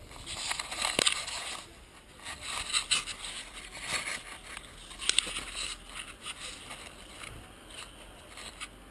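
Handling noise of a GoPro action camera in its housing: fingers rubbing, scraping and knocking on the case, with scattered sharp clicks and an uneven scratchy rustle.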